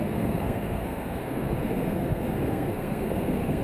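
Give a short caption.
A car driving along a road, recorded by a GoPro HD Hero2 mounted on the car's body: a loud, steady rush of wind on the microphone mixed with tyre and road noise, with no clear engine note.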